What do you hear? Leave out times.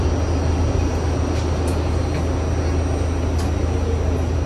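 Steady low hum of a New York subway car at a station.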